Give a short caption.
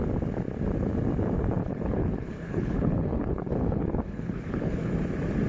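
Steady wind rumble on the microphone over the running noise of a moving vehicle.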